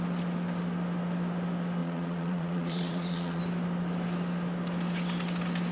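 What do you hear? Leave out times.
A steady low machine hum throughout, with scattered short high bird chirps and a few sharp clicks over it.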